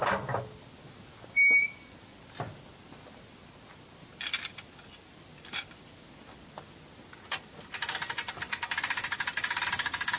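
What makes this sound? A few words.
winch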